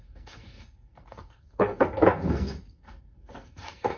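Clatter of hard objects being handled and knocked about, a rattling, scraping burst for about a second around two seconds in, then a couple of shorter knocks near the end.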